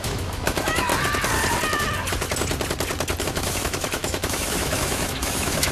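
Rapid machine-gun-style fire: a dense run of sharp shots, many a second, with barely a pause.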